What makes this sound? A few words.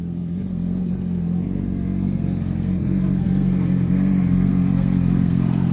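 motorcycle engine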